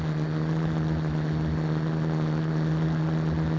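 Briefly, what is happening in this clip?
Small quadcopter's electric motors and propellers in flight, heard from its onboard camera: a steady hum with a strong single pitch and a noisy rush of propeller wash over it.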